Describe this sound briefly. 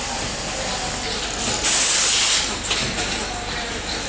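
Automatic winding machine running steadily.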